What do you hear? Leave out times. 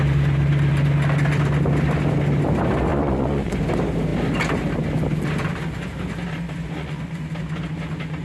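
Vehicle engine running steadily as it drives a rough off-road trail, with scattered clicks and knocks.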